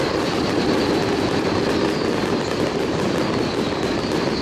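Fireworks bursting and crackling in a continuous dense rattle and rumble.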